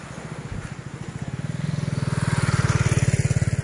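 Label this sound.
ocean waves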